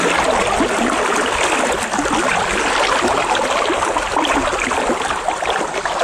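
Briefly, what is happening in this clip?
River water rushing steadily around an angler wading in the current.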